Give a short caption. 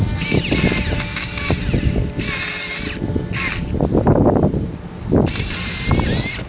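Milwaukee M18 Fuel cordless chainsaw cutting cedar branches in several bursts of high electric whine.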